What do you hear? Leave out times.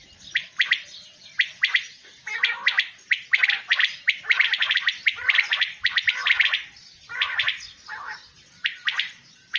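Many male quail calling at once, their short repeated calls overlapping into a continuous chorus.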